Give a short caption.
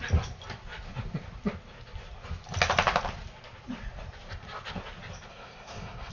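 A pit bull mix and a beagle mix puppy play-wrestling: panting, with paws and bodies scuffling on a dog bed and carpet.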